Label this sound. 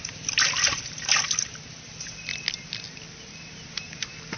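splash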